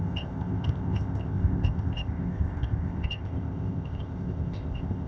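Steady low road and engine rumble of a moving car, heard from inside the cabin at highway speed, with one low thump near the end and faint irregular high ticks.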